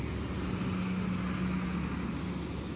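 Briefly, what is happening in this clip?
Heavy trucks' diesel engines running as the trucks move past close by, one after another, over steady street traffic noise.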